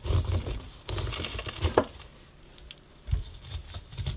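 Knife cutting kernels off a cob of steamed corn on a wooden cutting board: an irregular series of soft thuds with light scraping strokes.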